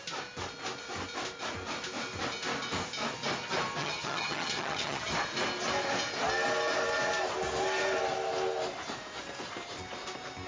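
Toy steam locomotive's recorded train sound: fast steady chuffing with steam hiss, then a multi-note steam whistle held for about two and a half seconds, starting about six and a half seconds in.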